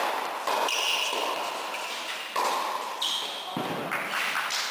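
Tennis rally in an echoing indoor hall: several sharp racket-on-ball strikes a second or two apart, each ringing off the hall, with players calling out.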